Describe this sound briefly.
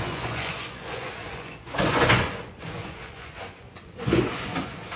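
Cardboard shipping boxes being handled and shifted, with bouts of rustling and a few sharp knocks.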